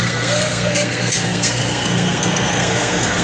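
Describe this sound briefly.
An engine or motor running steadily with a low, even hum over outdoor background noise.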